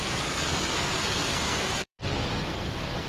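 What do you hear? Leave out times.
Mountain stream rushing in small cascades over boulders, a steady loud roar of falling water.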